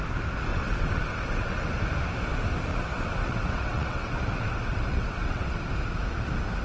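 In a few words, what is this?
surf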